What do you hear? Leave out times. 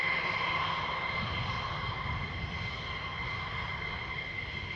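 McDonnell Douglas F-15E Strike Eagle taxiing at idle: a steady jet whine carrying several held high-pitched tones, the whistle of its engine nozzle jacks.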